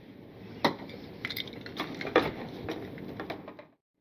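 Hand tools and cable being handled on a workbench: light handling noise with a scattered handful of sharp clicks and clinks of metal. The sound cuts off abruptly just before the end.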